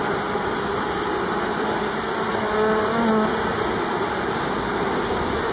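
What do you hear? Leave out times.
Honeybees buzzing.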